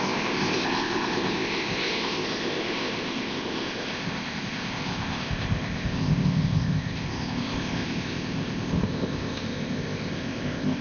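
Road traffic: vehicle engines running and tyres on the road, a steady rumble.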